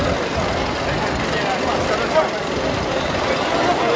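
Outboard motors of small open fishing boats running at idle, under a steady murmur of crowd voices.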